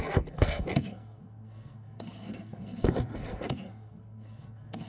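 Sharp clicks and light knocks of hard objects being handled in an engine bay: a quick cluster in the first second and a few more around three seconds in, over a steady low hum that sets in about a second in.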